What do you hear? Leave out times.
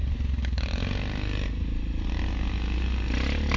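ATV engine running at low trail speed with a steady low rumble.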